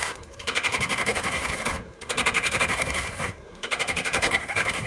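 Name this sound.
wood scraping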